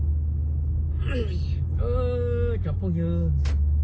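Steady low rumble of a car driving slowly, heard from inside the cabin, with a man talking over it.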